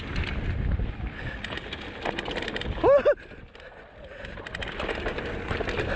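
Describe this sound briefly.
Mountain bike rolling fast down a rocky dirt trail: wind buffeting the microphone over the rumble and rattle of tyres and frame on rough ground.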